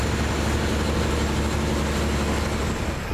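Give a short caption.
Semi truck's Detroit Series 60 inline-six diesel engine pulling steadily at highway speed, heard from alongside with road and wind noise.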